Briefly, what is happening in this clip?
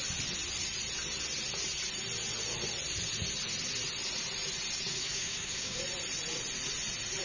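Food frying in a pan: a steady high sizzling hiss, with a few soft knocks of utensils or handling.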